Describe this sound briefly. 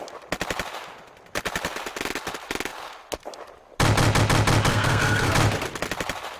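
Rapid automatic gunfire from a film battle sound track, in several bursts of quick shots.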